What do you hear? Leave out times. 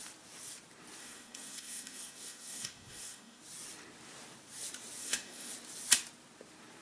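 Wooden craft-stick scissor linkage with pin-and-cap joints being stretched out and folded back by hand: the sticks clack together and the joints click in an irregular patter.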